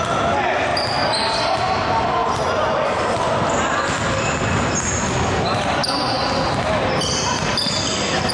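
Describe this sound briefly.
Basketball game sounds in a reverberant gym: a basketball bouncing on the hardwood court under a steady wash of players' indistinct voices.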